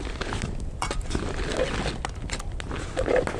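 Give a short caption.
Camp cookware being handled: a few sharp metal clinks and knocks scattered through, with some rustling between them.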